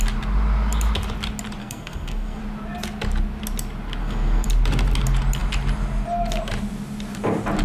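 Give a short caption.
Computer keyboard keys and mouse buttons clicking irregularly while Blender shortcuts are used, over a steady low hum.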